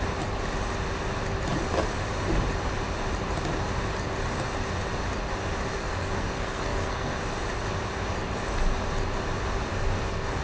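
Room tone: a steady hiss with a faint steady hum and a few faint taps.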